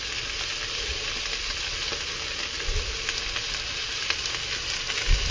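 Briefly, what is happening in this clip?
Vermicelli noodles with prawns and vegetables sizzling steadily in a hot wok as they stir-fry.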